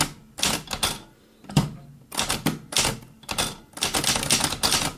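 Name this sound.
typewriter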